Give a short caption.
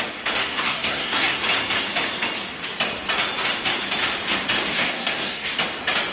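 Long container freight train passing close by, its wagon wheels clattering rapidly over the rail joints in a dense run of metallic clicks.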